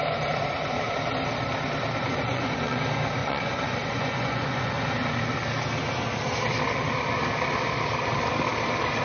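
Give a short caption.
Radio-controlled scale Cat 336D excavator working: a steady mechanical motor hum that shifts in pitch and strength as the machine digs and swings.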